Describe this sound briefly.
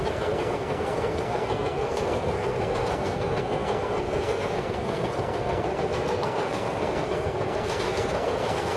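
Vintage R7A New York subway car running through a tunnel: a steady, loud roar of wheels on rail and running gear, with a few faint clacks over rail joints.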